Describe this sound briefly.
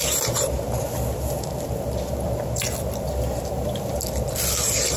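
Biting into and chewing a slice of watermelon.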